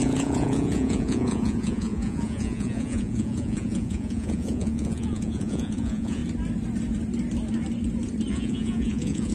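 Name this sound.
motorcycle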